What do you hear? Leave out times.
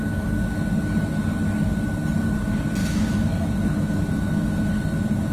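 Steady low hum of commercial-kitchen machinery.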